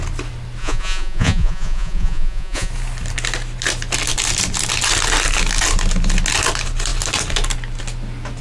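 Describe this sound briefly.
Foil trading-card pack being torn open and crinkled by hand.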